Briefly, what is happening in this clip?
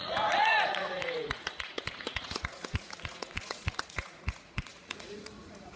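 Voices shouting.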